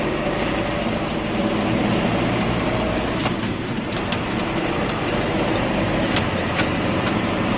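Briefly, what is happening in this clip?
John Deere 6430 tractor's diesel engine running steadily under way with a loaded tandem tipper trailer.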